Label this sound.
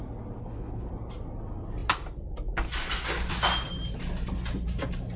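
door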